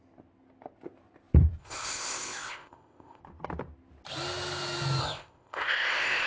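Hilti TE 905-AVR electric demolition hammer being test-run after repair of its speed pick-up ring and bearings. After a knock, its motor whines up and winds down in two short bursts, then runs on continuously from about five and a half seconds in.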